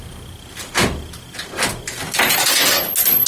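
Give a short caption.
A loose brick fireplace facing being pushed and worked by hand: a few dull thumps and knocks.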